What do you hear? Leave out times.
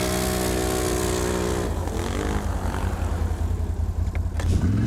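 ATV engine pulling through deep snow.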